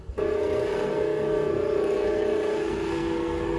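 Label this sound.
water pump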